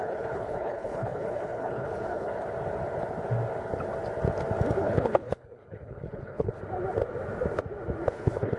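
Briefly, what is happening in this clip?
Steady underwater hum with a constant droning tone, overlaid with fine crackling and clicks.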